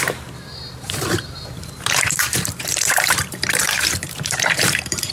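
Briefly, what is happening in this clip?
Hands squeezing and stretching slime.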